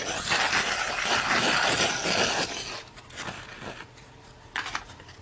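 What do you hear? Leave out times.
Foil-laminate ration biscuit packets being torn open and handled.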